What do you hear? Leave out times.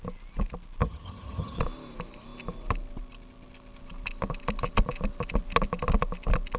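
Muffled, rapid knocking and rattling from a helmet camera in a waterproof housing, jostled as the wearer runs: footfalls and the case bumping.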